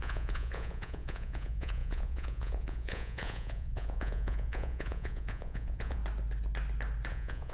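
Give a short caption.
A tarot deck being shuffled by hand, a fast, steady run of small card clicks and flicks as the cards are passed from hand to hand.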